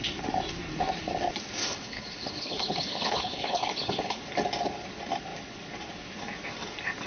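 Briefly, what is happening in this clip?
Irish Wolfhound puppy chewing and gnawing on something, with faint scattered crunches and clicks.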